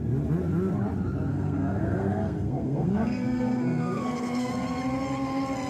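Sport motorcycle engines revving, their pitch swinging up and down, then settling into a steady held high note from about halfway through.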